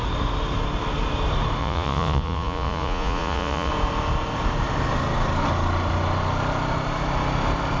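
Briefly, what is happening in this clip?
Honda CBR500R's parallel-twin engine running at road speed under heavy wind buffeting on the microphone.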